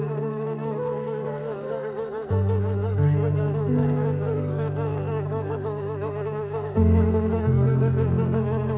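Honeybee buzzing: a steady hum that wavers rapidly up and down in pitch, over steady low held tones that shift about two and a half and six and a half seconds in.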